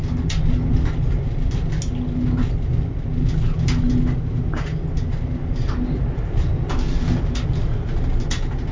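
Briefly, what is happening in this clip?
Steady low rumble inside an enclosed cable car cabin travelling along its cable, with a faint pulsing hum and scattered clicks and rattles from the cabin.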